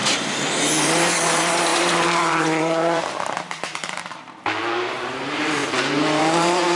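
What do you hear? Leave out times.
Rally cars at full throttle on a gravel stage, one after another: engines revving high and dropping sharply with each gear change and lift. The sound cuts abruptly between passes several times.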